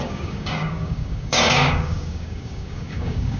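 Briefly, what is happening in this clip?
Flat steel bar and steel ruler handled on a metal work table.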